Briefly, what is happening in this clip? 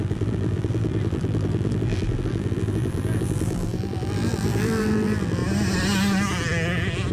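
Motocross dirt bike engine running close to the microphone with a fast, steady chatter.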